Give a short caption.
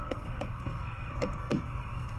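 A few sharp clicks and taps of plastic parts and screws being handled while a transducer mount and its cap are fitted back onto a kayak hull.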